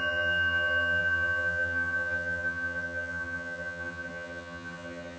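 A metal singing bowl rings out after a mallet strike, a sustained ringing tone with a higher overtone that slowly fades. Its loudness wavers in a steady, gentle pulse.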